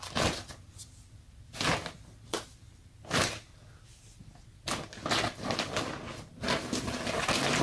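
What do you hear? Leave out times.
A bag crinkling and rustling as skeins of yarn are packed back into it by hand. There are a few sharp crackles.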